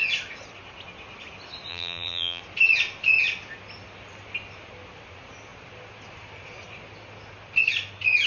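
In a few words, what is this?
bird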